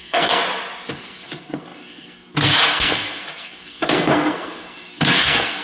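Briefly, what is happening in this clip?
Pneumatic punch tool punching plug-weld holes in the lip of a sheet-steel wheel-arch repair panel.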